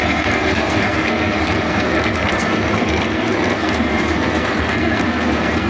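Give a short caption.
PRIME-200 flat-die pellet mill with an 11 kW motor running steadily under load, pressing MDF dust into pellets.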